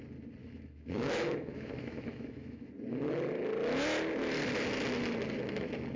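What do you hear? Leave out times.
2012 Mustang GT's 5.0 Coyote V8 through Borla long-tube headers, off-road X-pipe, resonator delete and Borla ATAK axle-back, revved in about six sharp blips.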